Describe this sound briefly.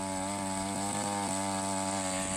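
Small petrol engine of a walk-behind power weeder running under load as its tines churn the soil, its pitch wavering as the load changes.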